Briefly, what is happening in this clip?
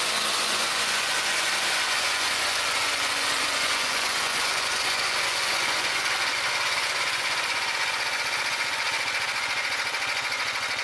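Petrol garden shredder driven by a Honda GX390 single-cylinder four-stroke engine running at speed, with three loud crunching bursts as its rotor chews up green branches. Later the engine speed falls with a dropping whine and it settles to a steadier, quieter run.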